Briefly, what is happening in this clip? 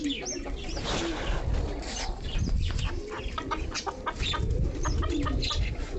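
Japanese bantam chickens clucking softly while foraging.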